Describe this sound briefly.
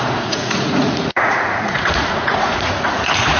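Table tennis rally: the celluloid ball clicking off the players' bats and bouncing on the table in quick back-and-forth strokes, over steady hall noise.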